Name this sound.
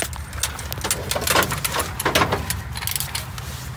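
ratchet wrench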